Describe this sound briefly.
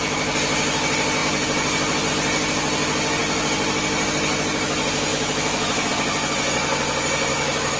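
Vertical band saw running steadily while planks are fed through it by hand.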